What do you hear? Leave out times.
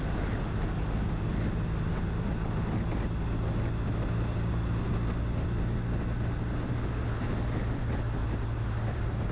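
A steady low engine drone with a constant pitch, with wind noise on the microphone.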